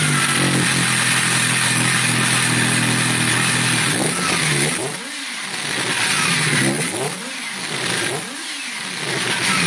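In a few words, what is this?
motorcycle engine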